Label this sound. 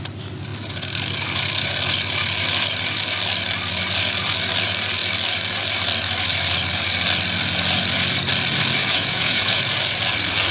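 blower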